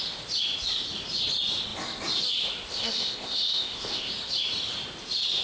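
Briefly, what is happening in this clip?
Birds chirping.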